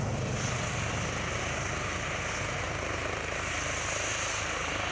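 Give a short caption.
Air-ambulance helicopter taking off, its turbine and rotor running loud and steady, with a high turbine whine over a low rotor rumble.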